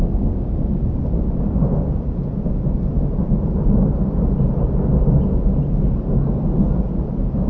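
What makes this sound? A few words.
thunder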